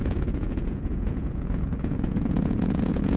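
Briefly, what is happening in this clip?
SpaceX Falcon Heavy rocket's 27 Merlin engines at liftoff, heard from about three miles away.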